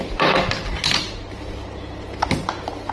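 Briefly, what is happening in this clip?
Gloved hands handling a battery-powered plastic toy train: irregular plastic clicks, taps and short rustles as the battery cover comes off and AA batteries are fitted into the compartment.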